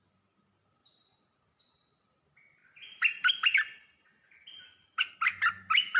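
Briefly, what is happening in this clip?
Caged decoy bulbul singing two short phrases of quick chirping notes.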